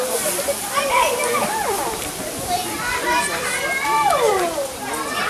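Overlapping voices of children and other people talking and calling out, with no one voice clear.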